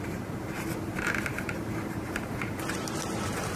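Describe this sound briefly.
Folded-paper flextangle being flexed and turned through its faces by hand: faint papery scratching with many light, irregular clicks and taps of the card folds.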